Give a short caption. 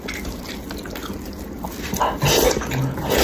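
Close-up eating of sheep's head meat.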